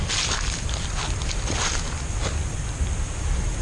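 Soft, faint footsteps of a hiker walking along a woodland trail, about half a dozen steps at an uneven pace, over a faint low rumble.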